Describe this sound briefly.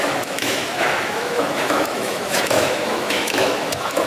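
Large knife cutting and chopping into a small shark behind its head, with scattered knocks and clicks, over the steady clatter and chatter of a busy fish market.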